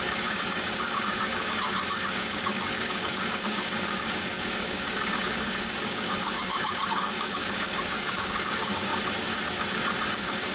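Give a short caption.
Myford ML7 lathe running steadily with a boring bar cutting inside the bore of the spinning workpiece, rough-boring it to just under finish size. A steady high whine from the lathe.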